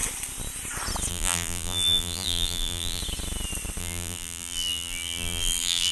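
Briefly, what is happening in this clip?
Nature ambience: birds chirping in short whistled calls, a few times, over a steady high insect drone and a low rumble.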